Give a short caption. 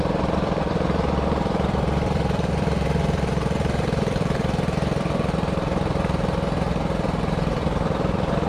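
Small wooden boat's engine running steadily as the boat cruises.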